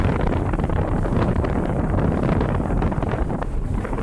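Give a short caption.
Loud, steady wind buffeting the microphone aboard a motorboat under way, with the rush of water and the boat's running noise mixed in.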